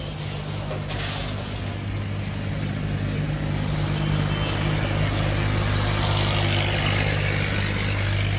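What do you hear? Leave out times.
Diesel truck engine running steadily.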